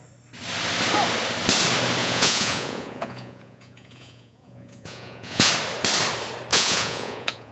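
A shotgun firing a run of sharp shots, each ringing off briefly, the shots falling in small groups a second or less apart.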